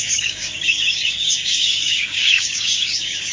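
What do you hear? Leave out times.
A flock of budgerigars chattering and warbling, a dense, continuous stream of high chirps.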